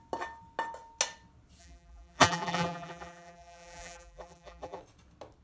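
A wooden spatula knocks three times against a metal wok, which rings briefly, as stir-fried vegetables are scraped out into a pot of rice. About two and a half seconds in comes a much louder clatter of the pan being set down, followed by softer taps and scrapes of the spatula stirring the vegetables through the rice in a metal pot.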